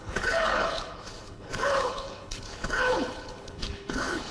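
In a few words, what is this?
shovel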